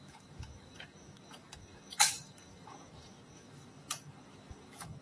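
A few light clicks and taps from hands handling the parts of an opened laptop, the sharpest about two seconds in. Otherwise near silence.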